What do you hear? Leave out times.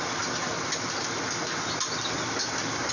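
Oil expeller running steadily: a continuous mechanical din with rapid, irregular clicking.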